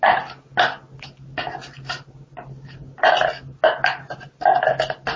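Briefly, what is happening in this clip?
A spoon scraping and knocking minced onion out of a plastic mini chopper bowl into a stainless steel pot: an irregular string of short knocks and scrapes.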